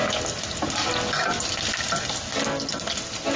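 Salmon croquettes deep-frying in hot olive oil, sizzling and crackling steadily with many irregular pops.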